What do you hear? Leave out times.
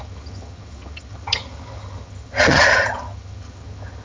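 A woman breathing audibly in time with Pilates glute-bridge reps.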